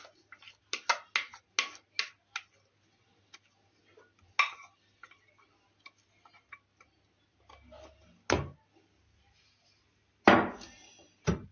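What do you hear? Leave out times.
Scattered clicks and light taps of a glass bowl and plastic spatula against a metal bundt cake pan as thick batter is poured and scraped in.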